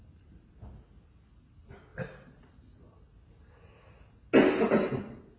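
A person coughs once, a short harsh clearing of the throat lasting under a second, near the end. A faint knock and a small click come earlier in the quiet.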